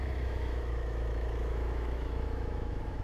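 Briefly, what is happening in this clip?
Motorcycle engine running on a dirt trail ride, its note wavering up and down with the throttle.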